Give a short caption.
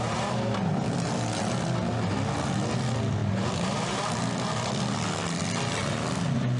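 Engines of several compact demolition derby cars revving at once, their pitches rising and falling and overlapping over a steady wash of engine and exhaust noise.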